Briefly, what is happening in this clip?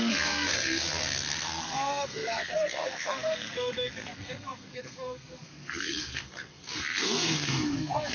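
Motocross dirt bikes racing, their engines revving up and dropping back again and again as riders pass, jump and land, with people's voices mixed in.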